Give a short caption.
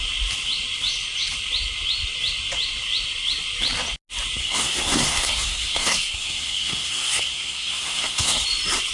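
Insects buzzing steadily in a high band.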